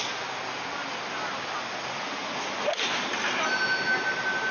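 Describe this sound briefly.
Golf club striking balls off a practice mat.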